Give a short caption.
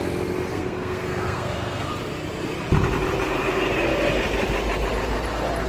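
Road traffic, mostly motorcycles and cars, passing close by with their engines swelling and fading one after another.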